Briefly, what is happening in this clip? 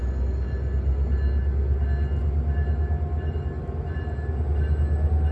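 Metrolink MP36 diesel locomotive and its train approaching, the low engine rumble growing slowly louder.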